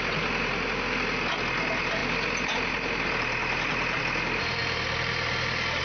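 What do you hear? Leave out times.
Backhoe loader's diesel engine running steadily, with a few faint knocks.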